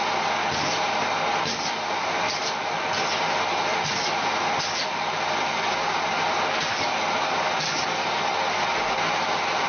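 Miele Complete C3 PowerLine canister vacuum running steadily at full suction, its bare hose wand picking up broken biscuit pieces from carpet. The pieces click and rattle up the hose at irregular moments.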